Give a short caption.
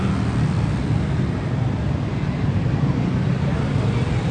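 Street traffic, mostly motor scooters and cars passing close by in a steady low rumble.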